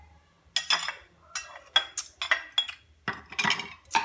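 Metal utensils clinking against a metal pan and dishes: about ten sharp, short-ringing clinks at an uneven pace, bunched most closely about three seconds in.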